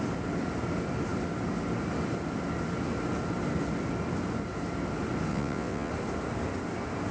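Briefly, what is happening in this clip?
Rotogravure printing press running: a loud, steady machine noise of rollers and drives.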